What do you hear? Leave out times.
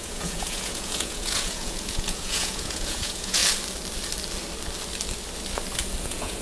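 Fried rice sizzling in a hot pan as it is stirred and turned with a spatula, with scattered knocks and scrapes of the spatula against the pan.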